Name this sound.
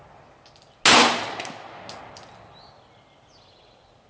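pistol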